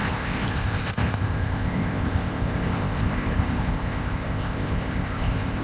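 Truck cruising at steady speed on a highway, heard from inside the cab: a constant engine drone with tyre and road noise.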